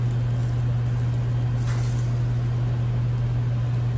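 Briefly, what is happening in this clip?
Steady low machine hum with a faint hiss over it, unchanging throughout.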